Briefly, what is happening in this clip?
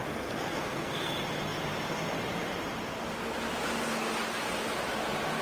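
Double-decker electric tram moving off from a stop and passing close by.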